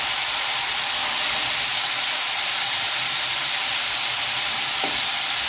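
Potato sticks for french fries deep-frying in hot oil, a steady sizzle.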